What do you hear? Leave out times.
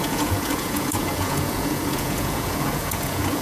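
Close handling noise of a cast resin ladder being worked out of a flexible silicone mould: irregular small clicks and ticks with now and then a short soft rubbing or peeling sound.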